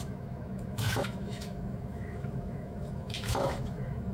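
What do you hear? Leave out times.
Chef's knife slicing and dicing radishes on a plastic cutting board.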